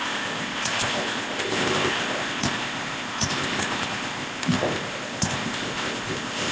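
Slow typing on a computer keyboard: scattered sharp key clicks, roughly one a second, over a steady faint hiss.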